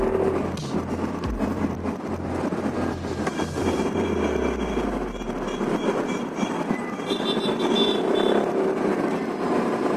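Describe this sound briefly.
Road traffic heard while riding: a steady rush of wind and engine noise, with vehicle horns honking several times.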